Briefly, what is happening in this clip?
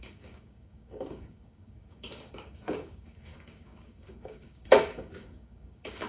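A metal spoon scooping watermelon chunks out of a bowl and dropping them into a blender jar.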